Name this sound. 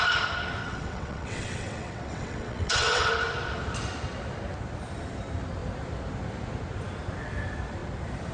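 barbell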